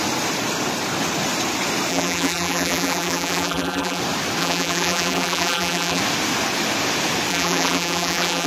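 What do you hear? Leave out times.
Steady rush of fast, turbulent floodwater in the Bregalnica river, swollen and running high after heavy rain.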